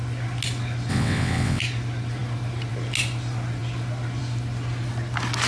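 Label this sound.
rocker switch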